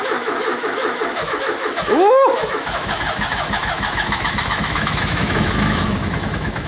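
Freshly rebuilt 2-litre turbo engine in a Maestro van being cranked on the starter at its first start. It catches about three seconds in and runs for a few seconds before cutting off abruptly near the end.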